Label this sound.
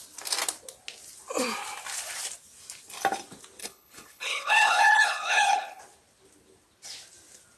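rooster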